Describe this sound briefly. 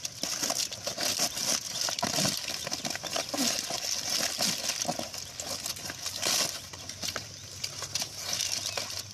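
Aluminium foil crinkling and rustling as a foil-wrapped parcel is handled and tied up, with scattered sharp clicks.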